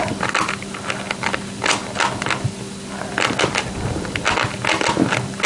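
3x3x3 Rubik's cube being turned quickly during a solve: sharp plastic clicks and clacks of the layers snapping round, irregular and often in quick runs of two or three.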